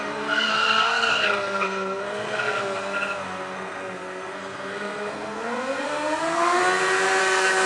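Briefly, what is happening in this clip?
Sport motorcycle engines revving hard during stunt riding.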